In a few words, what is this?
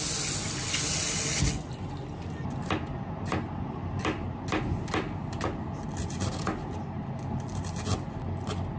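water tap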